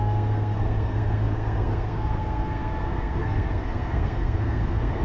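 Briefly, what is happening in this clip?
JR East E531 series electric train running, heard from on board: several thin motor tones slowly rise in pitch as speed builds, over a steady low rumble of wheels on rail.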